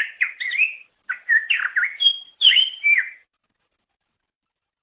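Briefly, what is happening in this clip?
Cucak ijo (green leafbird) singing: long runs of quick, varied whistled and chattering phrases.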